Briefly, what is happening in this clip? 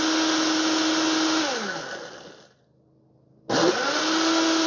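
Mr. Coffee frappe maker's built-in blender (model BVMC-FCM-2T) running its automatic blend cycle, crushing ice with coffee and milk.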